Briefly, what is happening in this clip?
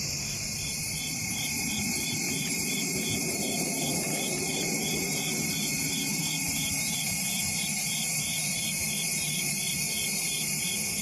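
Insect chorus.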